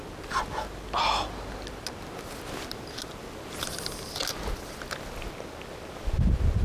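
Handling noise at a body-worn camera's microphone: a few faint scattered clicks and rustles, then low, irregular rubbing thumps starting about six seconds in.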